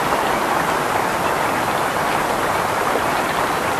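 Steady rain falling, an even hiss with no let-up.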